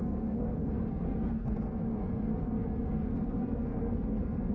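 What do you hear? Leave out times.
Steady rush of wind and road noise from a road bicycle ridden at race speed, with a constant low hum underneath.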